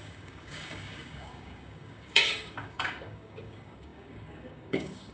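Steel spoon and steel lid clinking against a steel cooking pan as a curry is stirred and the pan is covered: a few sharp metallic clinks, the loudest with a brief ring a little before halfway.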